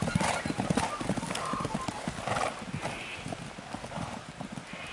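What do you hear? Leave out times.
Hoofbeats of two young Thoroughbred fillies cantering one behind the other on a dirt track, a rapid drumming of strikes.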